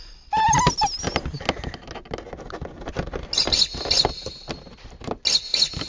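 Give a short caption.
A small terrier chewing and gnawing at a keyboard up close: teeth clicking and scraping on plastic.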